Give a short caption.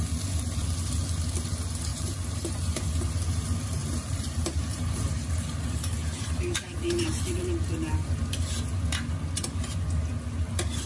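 Metal ladle stirring and scraping sautéing onion, garlic and fish in tomato sauce in a pot, with a steady sizzle and scattered clicks of the ladle against the pot, over a steady low hum.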